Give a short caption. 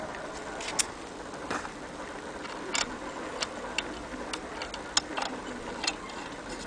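Antique hand-crank sewing machine mechanism clicking as it is handled at the shuttle: about a dozen sharp, unevenly spaced clicks and ticks.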